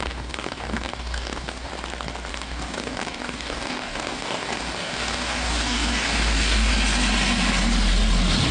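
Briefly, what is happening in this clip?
Steady rain falling.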